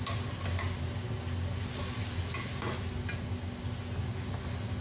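Wooden spatula stirring and scraping tofu and vegetables in a metal frying pan, the food sizzling steadily in its sauce. A few sharp knocks of the spatula against the pan, the loudest about three seconds in.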